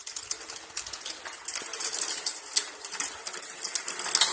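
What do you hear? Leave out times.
Hard plastic wheels of a child's ride-on toy motorbike rolling over rough concrete.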